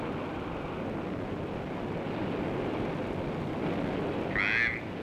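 Steady rushing rumble of a jet aircraft in flight, heard aboard. Near the end a short burst of a voice over a radio link breaks in.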